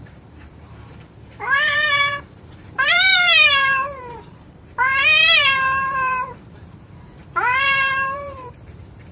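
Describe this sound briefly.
A cat yowling at another cat in an angry standoff.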